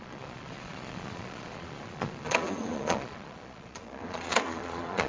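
Drawer slides in the back of a 4WD rolling twice as the storage drawers are worked while packing up, each slide beginning and ending with a clunk, over a steady hiss of surf and wind.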